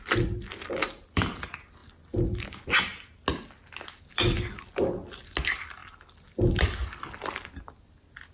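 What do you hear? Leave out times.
Clear glossy slime packed with foam beads being worked by hand in a glass bowl.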